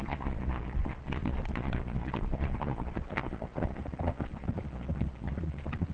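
Hoofbeats of several horses ridden at a fast pace: a quick, continuous clatter of hooves.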